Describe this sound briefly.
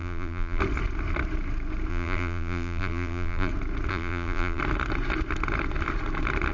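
Longboard wheels rolling fast on asphalt: a loud, steady roar with wind buffeting the microphone.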